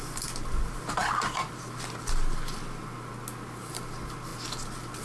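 A trading card in a clear plastic holder handled with gloved hands: soft rustles and a few light plastic clicks, with a low thump about two and a half seconds in, over a steady low hum.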